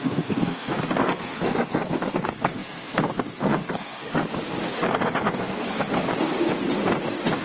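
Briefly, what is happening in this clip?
Passenger train running along the track, heard from an open carriage window: steady wheel-and-rail noise with rapid clattering over the rails.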